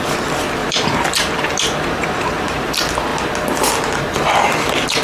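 Close-miked eating sounds from a man taking spoonfuls of kimchi stew and rice and chewing them, with about six short, sharp clicks spread through.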